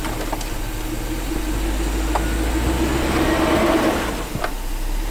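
2008 Hummer H3 Alpha's 5.3-litre V8 running steadily under load as the truck struggles through deep snow with a trailer in tow, swelling slightly about three seconds in, with a few light clicks.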